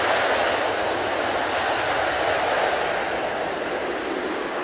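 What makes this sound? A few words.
jet engine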